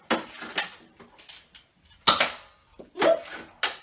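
Toy foam-dart blasters being fired, with darts smacking into things: about five sharp clacks spread over four seconds, each dying away quickly.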